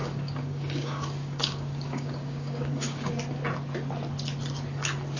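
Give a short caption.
Close-miked chewing of a burger and fries: irregular wet mouth clicks and smacks, over a steady low hum.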